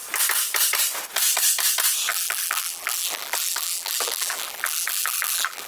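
Milwaukee M18 FUEL cordless 15-gauge finish nailer fired in bump mode, driving 2.5-inch nails into wood in a fast run of sharp shots, about five a second, in quick groups with short gaps.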